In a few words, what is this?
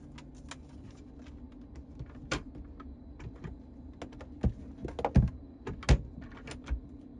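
hair dryer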